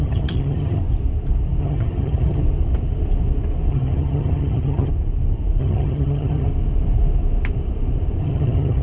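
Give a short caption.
Passenger train carriage running along the track, heard from inside: a steady low rumble with a few faint clicks.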